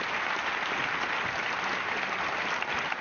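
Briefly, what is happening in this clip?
Theatre audience applauding steadily to welcome a speaker who has just been introduced.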